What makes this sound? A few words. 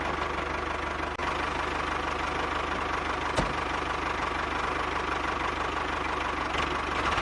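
engine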